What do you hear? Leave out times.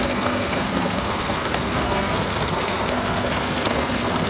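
Water from a decorative tabletop rock fountain pouring in a thin sheet from its spout into the basin below, a steady splashing trickle. A faint steady hum sits underneath.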